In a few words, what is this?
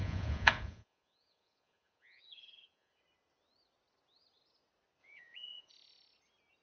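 birdsong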